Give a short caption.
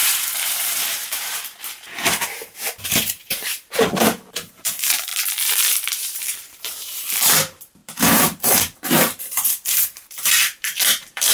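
Clear plastic packaging crinkling and protective film tearing as it is peeled off a 3D printer's glass panels, in a run of irregular rustles.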